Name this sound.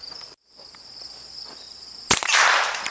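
gunshot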